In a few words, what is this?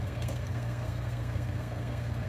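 spoon and pot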